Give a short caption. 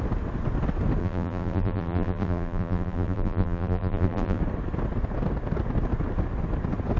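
Wind rushing over the microphone and road noise from a moving vehicle, steady throughout.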